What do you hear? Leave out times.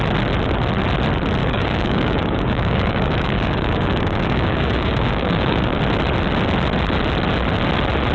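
Small aircraft in flight: steady engine drone mixed with wind rushing over a camera mounted outside by the landing-gear wheel.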